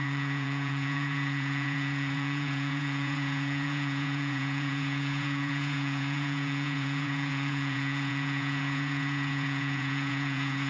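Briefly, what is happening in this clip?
Electric motor and propeller of an E-flite T-34 Mentor RC plane in flight, heard from an onboard camera with wind rushing past.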